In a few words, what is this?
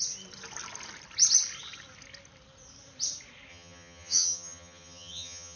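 bird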